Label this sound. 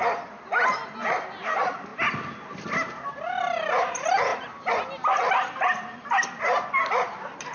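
dog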